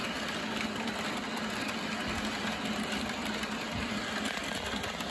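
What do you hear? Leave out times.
HO scale model passenger train running on the layout.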